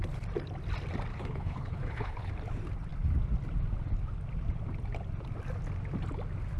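Wind buffeting the microphone in a steady low rumble, with water splashing around the boat and faint scattered ticks.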